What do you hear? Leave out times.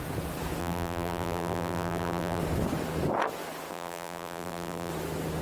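Wind buffeting the microphone over a steady low engine hum.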